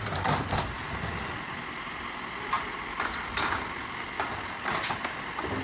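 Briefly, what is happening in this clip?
A vehicle engine idling steadily with a low hum, with irregular knocks and clanks coming in clusters through it.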